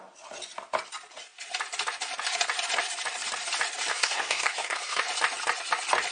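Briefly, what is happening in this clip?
Homemade foam-board seismometer model being shaken by hand: its frame, skewer and pen pendulum weighted with a nut rattle and click.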